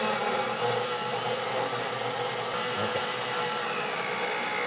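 Countertop blender with a glass jar running at speed, blending milk, sliced bananas and peanut butter into a shake. The motor whine rises slightly in pitch in the second half.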